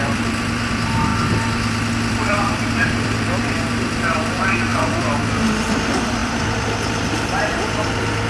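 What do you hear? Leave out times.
A large fire-service truck's diesel engine running steadily, with voices in the background.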